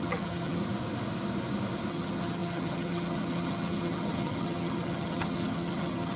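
Steady hiss of steam escaping from a stovetop pressure cooker.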